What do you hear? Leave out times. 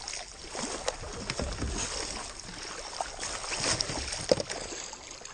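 Water splashing and sloshing against a fishing kayak's hull as a hooked sailfish thrashes alongside while being hand-lined in on its leader.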